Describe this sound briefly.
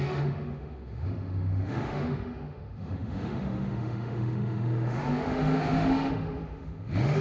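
Monster truck's supercharged V8 engine revving again and again.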